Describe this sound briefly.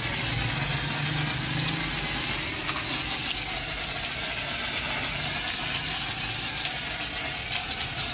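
Pressure washer running with a steady hiss of spray over a low motor hum.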